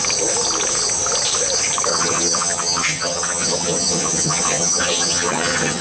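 Mangrove swamp insects trilling in a steady high-pitched chorus, with a lower call repeating about twice a second. There is one sharp knock about three seconds in.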